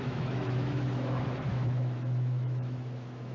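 A low, steady engine drone, swelling to its loudest about one to two seconds in and easing toward the end.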